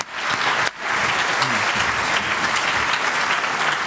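Audience applauding. The clapping is briefly interrupted near the start, then holds steady from about a second in.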